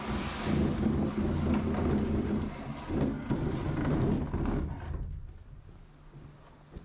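Heavy rumbling and knocking of a Broyhill wooden hall table being handled and carried into a box truck. It dies down over the last couple of seconds.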